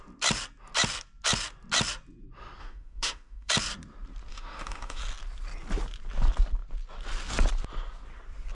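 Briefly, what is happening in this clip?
Electric airsoft rifle firing.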